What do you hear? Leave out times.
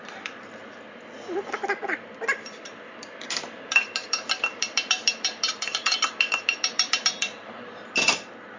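Kitchen utensils clinking and scraping against a stainless steel pot and an enamel bowl as instant noodles are stirred and served.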